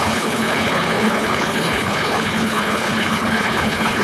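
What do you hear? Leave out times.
Florida East Coast SD40-2 diesel locomotives leading a freight train sound their air horn in a series of long and short blasts as they approach and pass, with the low drone of their engines underneath. After the locomotives pass, a long string of loaded hopper cars rolls by with a steady rumble of wheels on rail.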